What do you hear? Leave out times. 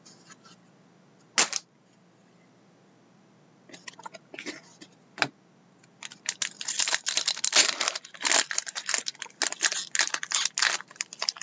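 Foil wrapper of a hockey trading-card pack being torn open and crinkled by hand.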